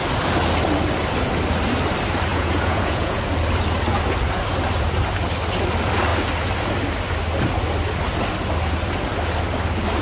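Calm sea washing gently against shoreline rocks: a steady, even wash of water, with a constant low hum underneath.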